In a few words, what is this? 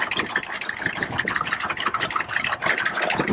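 anchor chain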